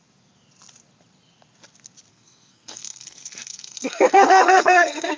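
A cicada's distress buzz. It starts as a high hiss about two and a half seconds in and becomes a loud, warbling, pulsing call about a second later.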